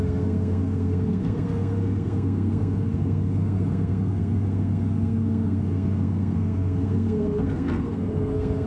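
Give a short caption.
Cat 330 excavator's diesel engine and hydraulics running under load as the bucket dumps and pushes backfill dirt, heard from inside the cab: a steady low rumble with a whine that dips in pitch now and then, and a few short knocks.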